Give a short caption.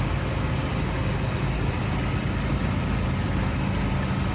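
Diesel engine of a hydraulic excavator running steadily, a constant low hum with a few faint clicks.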